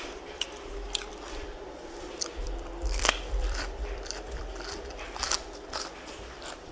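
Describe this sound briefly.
A person chewing and biting food close to the microphone.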